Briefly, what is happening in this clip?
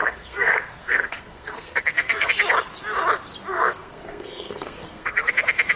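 A chorus of frogs croaking.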